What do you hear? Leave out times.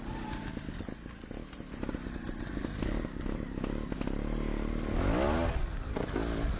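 A trials motorcycle engine running close to the rider, blipped and revved in repeated short bursts that rise and fall in pitch as the bike is worked over rocks and steps.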